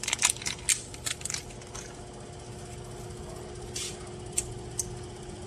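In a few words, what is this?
plastic packaging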